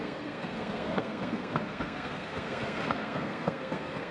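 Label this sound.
diesel locomotive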